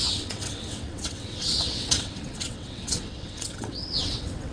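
Close-up mouth sounds of eating rice and fish curry by hand: wet chewing and several sharp lip-smacking clicks. A few high bird chirps sound through it, the clearest a short rising-and-falling chirp about four seconds in.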